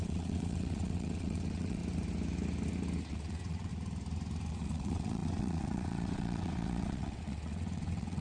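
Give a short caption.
Class 11 VW Beetle race cars' air-cooled flat-four engines running.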